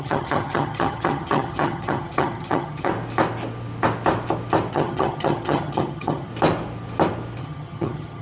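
Chef's knife slicing an onion on a plastic cutting board, the blade knocking on the board in a steady rhythm of about three to four strokes a second. The strokes stop about six and a half seconds in, with one more a second later, over a steady low hum.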